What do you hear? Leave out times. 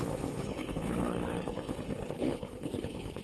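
Small dirt bike engine running under a rider, its pitch rising and falling over and over as the throttle is worked, heard close up from a helmet-mounted camera.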